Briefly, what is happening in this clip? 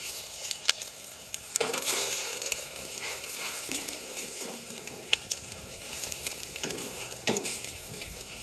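Bacon and eggs frying in a cast-iron skillet on a Coleman camp stove, sizzling and crackling, with a spatula scraping and clinking in the pan.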